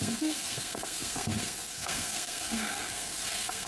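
Thin plastic shopping bag rustling and crinkling as hands work inside it, with a few sharp crackles.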